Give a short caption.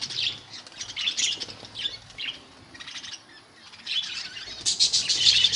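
A flock of budgerigars chattering and warbling together.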